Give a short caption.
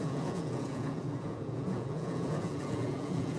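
Keikyu 1000-series electric commuter trains passing close by over a level crossing: a loud, steady rumble of wheels on the rails.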